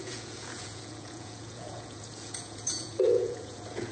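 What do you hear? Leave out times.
Wet spice masala sizzling gently as it is fried in a wok with a little water.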